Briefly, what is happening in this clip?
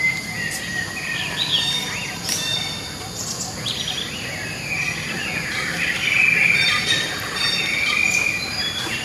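Outdoor ambience of birds chirping and twittering over a steady background hiss.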